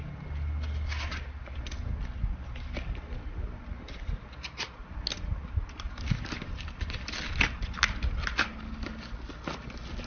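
Paper envelope being rustled and torn open by hand: a run of irregular crackles and short rips, loudest a little past the middle, then a small plastic bag crinkling near the end.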